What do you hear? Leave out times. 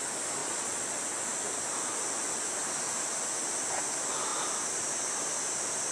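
A steady, high-pitched insect chorus: an even shrill drone with no break, over a faint background hiss.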